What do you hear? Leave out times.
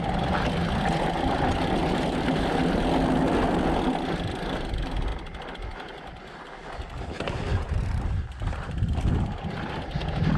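Mountain bike being ridden: a steady rumble of tyres and rattling bike parts.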